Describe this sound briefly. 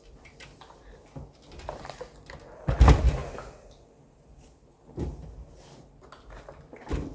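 Steam iron knocking down onto an ironing board and sliding over cloth, with the rustle of a shirt being handled. A few dull thumps.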